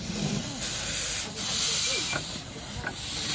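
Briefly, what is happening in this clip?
A 12¼-inch gauge miniature steam locomotive hissing steam from its open cylinder drain cocks as it starts to move off.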